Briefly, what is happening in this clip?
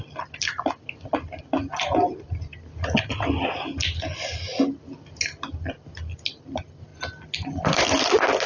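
Close-miked chewing of fried prawn and noodles: a dense run of small mouth clicks.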